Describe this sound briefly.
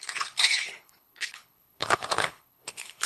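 Plastic baby toys clattering and knocking as they are picked up and put away into a fabric storage basket and onto the floor, in irregular handling noises with short pauses between.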